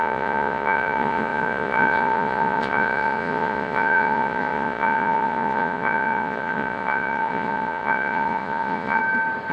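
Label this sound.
crossing bell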